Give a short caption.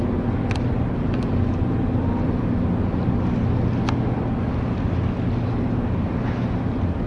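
Coast Guard patrol vessel's engines droning steadily at low pitch as the ship passes close, over a steady wash of water, with a few faint ticks.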